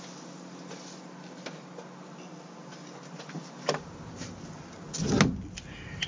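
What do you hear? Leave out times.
Handling noises from work in a truck's engine bay: scattered light clicks and knocks.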